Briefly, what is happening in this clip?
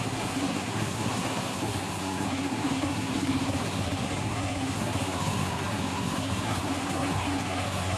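Band sawmill's drive running steadily without load, a constant loud mechanical hum that does not change in pitch. The blade is not cutting while the log is being set on the carriage.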